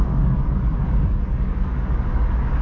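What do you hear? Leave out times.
Mazda MX-5 NC's 1.8-litre four-cylinder petrol engine running steadily at a calm cruise, heard from the driver's seat of the open-top roadster with tyre and wind noise.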